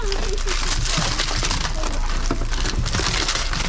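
Rummaging by hand through a pile of packaged goods under a wicker basket: continuous crinkling and rustling of packaging with small knocks and creaks as things are shifted.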